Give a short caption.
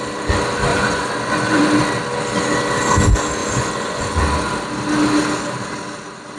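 Machine-shop machinery running with a steady hum, with rubbing and scraping and several sharp knocks.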